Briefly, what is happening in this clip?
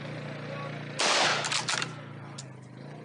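Three loud gunshots from a long gun fired during a practical-shooting stage.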